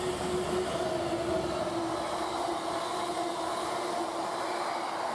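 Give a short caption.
Diesel-hauled freight train passing.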